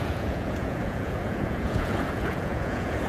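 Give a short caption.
Ocean surf breaking and washing up the shore: a steady wash with several louder surges as waves break.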